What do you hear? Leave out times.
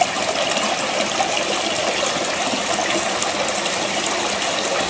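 Small rocky stream running over stones: a faint, steady trickle and rush of water, with a few light clicks here and there.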